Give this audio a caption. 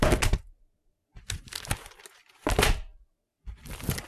Sound effects > Objects / House appliances
Picking up and dropping an office binder full of papers multiple times.